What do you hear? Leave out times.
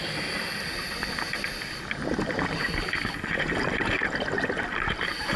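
Scuba diver breathing through a regulator underwater, heard muffled inside a GoPro housing.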